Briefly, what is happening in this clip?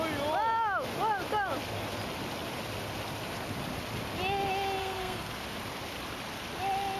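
Steady rushing splash of a pond aerator fountain spraying a jet of water onto the pond surface.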